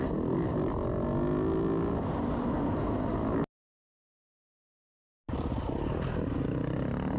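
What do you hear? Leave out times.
Dirt bike engine running and revving up and down while riding a trail, with wind rush on the microphone.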